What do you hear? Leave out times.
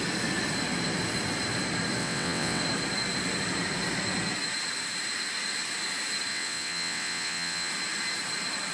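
Jet engines running at ground idle, a steady high whine over a rushing noise, heard from an open cockpit.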